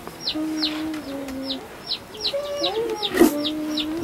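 Chicks peeping in a rapid run of short, high, falling chirps, about three or four a second, over a low held hum. One sharp, loud knock or clink comes about three seconds in.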